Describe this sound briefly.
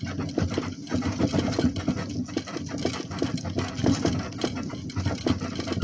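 A donkey and a person walking over farm ground: irregular footfalls and rustling over a steady low rumble on the microphone.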